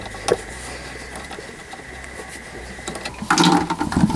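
Braided steel toilet supply hose being unscrewed from the tank's inlet over a plastic bucket: a single click about half a second in, then a brief loud clatter near the end as the hose comes free and knocks against the bucket.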